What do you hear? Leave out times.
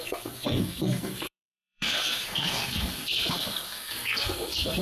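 A flock of young layer-type chicks peeping and cheeping, many short high calls overlapping, with scattered knocks and bumps.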